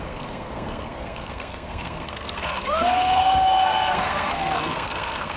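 Steady outdoor background noise, with one drawn-out high voice call in the middle that rises and then holds for about two seconds.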